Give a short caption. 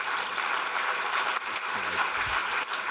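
Audience applauding steadily.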